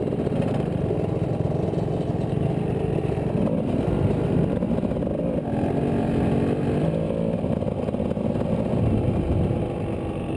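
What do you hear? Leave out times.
Enduro dirt bike engine heard from on board, revving up and down again and again, its pitch rising and falling as the rider accelerates, shifts and backs off.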